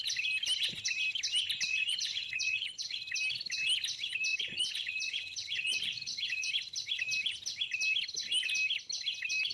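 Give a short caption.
Tailorbird lure call (olive-backed and ashy tailorbirds) with a dense, unbroken run of sharp, rapid chirps.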